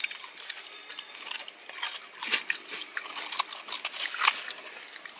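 A person chewing fries with mayonnaise close to the microphone: faint, irregular wet mouth clicks. A small plastic fork picks at the fries in a paper tray.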